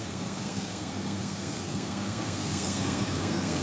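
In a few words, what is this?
spray gun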